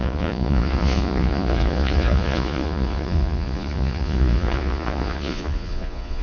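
Wind rumbling on the microphone of a Focus SAM2 enduro mountain bike descending a dirt trail, with tyre noise and a few sharp clicks and knocks from the bike rattling over rough ground.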